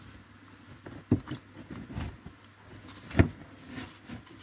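Hands fitting an ABS wheel speed sensor into its hole in a car's steering knuckle: handling noise with a few short knocks, the sharpest and loudest about three and a half seconds in.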